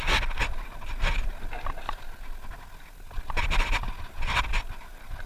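Mountain bike descending a dirt trail at speed: wind buffets the microphone with a steady low rumble, while the tyres roll over the dirt and the bike clatters and rattles over bumps. The rattles come several times, at about half a second, just after a second, and twice near four seconds in.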